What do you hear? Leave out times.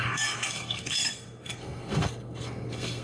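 Wrench clanking and clinking against the oil-pan drain plug of a flathead engine as the plug is knocked loose.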